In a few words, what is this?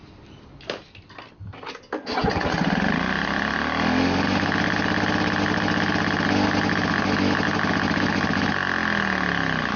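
lawnmower engine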